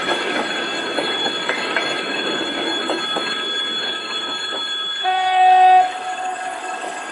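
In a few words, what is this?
train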